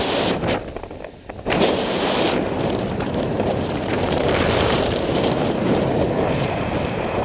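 Wind rushing over the microphone of a camera on a paraglider in flight, a steady rough roar that dips briefly about a second in.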